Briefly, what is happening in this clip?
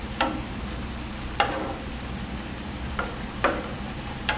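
Plantain slices sizzling as they fry in hot oil in a frying pan.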